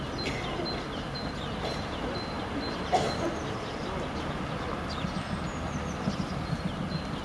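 Outdoor street ambience: a steady low hum of road traffic with small birds chirping and a faint high pip repeating about twice a second. A single short knock about two and a half seconds in.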